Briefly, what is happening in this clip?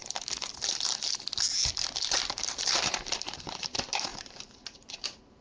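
Foil wrapper of a Topps Strata trading-card pack being torn open and crinkled by hand.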